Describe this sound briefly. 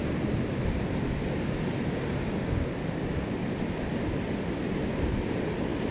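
Ocean surf washing in and out, swelling and easing, with wind buffeting the microphone.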